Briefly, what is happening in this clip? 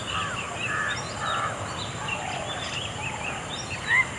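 Birds calling faintly, many short repeated calls overlapping.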